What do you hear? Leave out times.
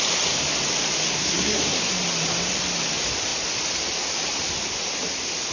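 Rushing river water: a steady hiss that slowly fades.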